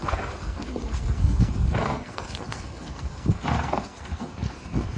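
Hooves of horses thudding on grass, heard from the back of a moving horse, with two short breathy blows about two seconds in and just before four seconds.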